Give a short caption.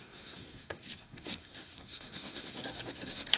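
A burnishing tool rubbed hard back and forth over the back of a Citrasolv-soaked laser print laid face down on cotton drop cloth: a soft, dry scratchy rasp of many short strokes.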